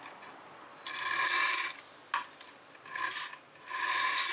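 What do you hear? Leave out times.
Stainless steel kitchen knife stroked edge-down across a coarse whetstone.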